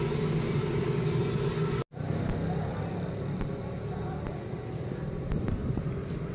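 Steady low mechanical hum, like a motor running, broken by a momentary dropout about one and a half seconds in.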